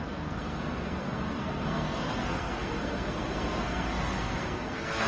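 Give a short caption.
Street traffic noise.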